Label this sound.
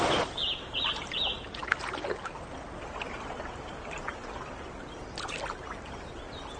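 river water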